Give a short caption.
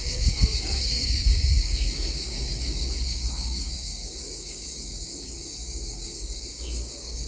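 A steady, high-pitched chorus of insects chirring throughout, with a few low thumps and rumbles now and then.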